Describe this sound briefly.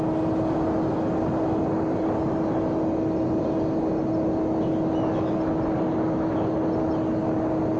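Small homemade radio-controlled plane's electric motor and 5-inch propeller droning in flight at a steady throttle under autopilot. One unchanging hum sits over a steady noisy rush.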